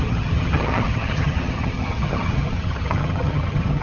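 Wind buffeting a GoPro's microphone during a mountain-bike ride on a dirt trail: an uneven low rumble, with a few faint clicks from the bike.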